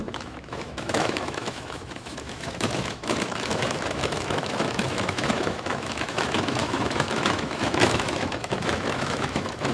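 White packing paper crinkling and rustling continuously as hands pull it off a wrapped skull cast, dying down near the end.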